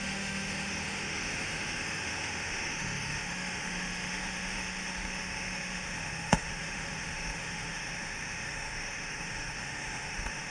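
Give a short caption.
Small sand buggy's engine running with a steady hum.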